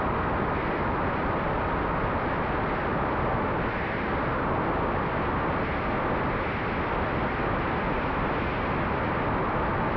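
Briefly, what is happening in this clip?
Steady rush of wind over the onboard camera mixed with a faint steady whine from the electric motor and propeller of a RiteWing Mini Drak flying wing in fast flight.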